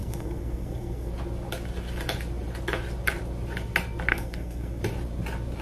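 A spoon stirring a sauce mixture in a bowl, giving scattered light clicks and taps against the bowl's sides.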